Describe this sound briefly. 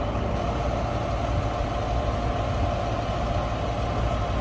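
Diesel engine of a 3,000-gallon jet fuel refueler truck idling steadily.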